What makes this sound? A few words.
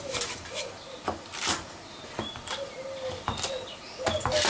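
fork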